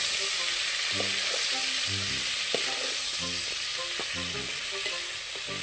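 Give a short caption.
Field frog meat sizzling as it fries in a metal pot over a wood fire, stirred with a spoon that scrapes and knocks against the pot.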